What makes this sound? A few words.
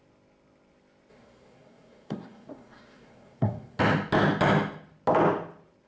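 hammer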